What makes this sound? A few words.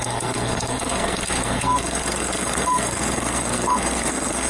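handbell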